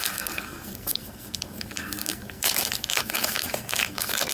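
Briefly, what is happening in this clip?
Foil trading-card pack wrapper crinkling and being torn open.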